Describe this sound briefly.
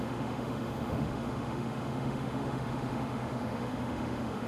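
Arno 40 cm electric fan running steadily: an even rush of air with a low, constant motor hum underneath.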